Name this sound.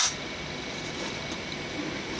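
camera shutter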